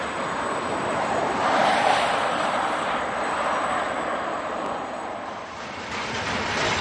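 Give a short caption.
A lashup of EMD-powered MK50-3 and SD50 diesel freight locomotives, with their 16-645 prime movers, running as they pass.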